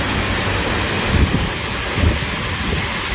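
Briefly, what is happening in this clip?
Automatic gantry car wash spraying water over a car.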